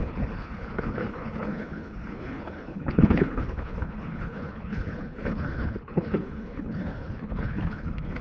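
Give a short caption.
Mountain bike riding fast down a dirt singletrack: tyres rolling over the dirt with steady wind on the microphone, and frequent knocks and rattles from the bike over roots and bumps.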